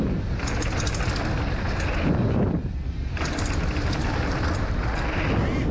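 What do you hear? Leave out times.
Riding noise of a downhill mountain bike on a dirt trail, heard through a GoPro microphone: a steady rush of wind buffeting and tyre rumble, with scattered light clicks and rattles from the bike.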